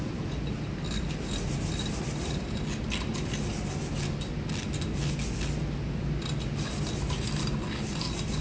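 A hand tool scraping and rasping hardened cargo residue out of the bore of a flanged steel bilge pipe fitting, in short irregular strokes, over a steady low hum.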